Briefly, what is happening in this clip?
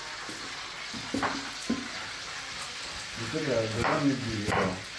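Chef's knife cutting onion on a wooden cutting board.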